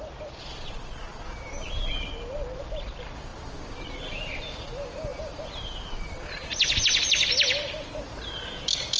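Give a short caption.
Birds chirping over a low background hum, with some brief crinkling and rustling.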